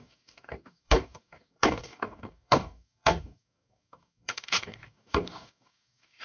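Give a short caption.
Machete blows chopping and splitting green bamboo: an irregular run of sharp knocks, with a few longer cracking, splintering stretches where the culm splits apart.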